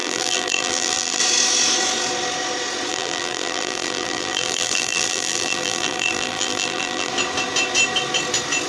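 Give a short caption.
Bench drill press motor running with a steady whine while a twist drill bit cuts into a flat steel bar, with fast ticking chatter from the cut coming and going.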